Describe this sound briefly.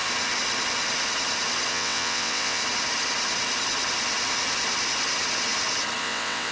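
Clausing metal lathe running under power feed while a high-speed steel tool bit turns a wooden pattern, a steady hiss of wood being cut over the machine's hum.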